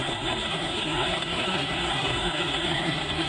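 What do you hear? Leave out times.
A tractor-drawn Yield Max sweet potato harvester digging rows: a steady drone of the engine and the running digger chains, unchanging in pace.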